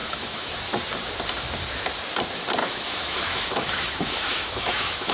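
Scattered light clicks and knocks, irregular, about two a second, over a faint steady high-pitched hiss.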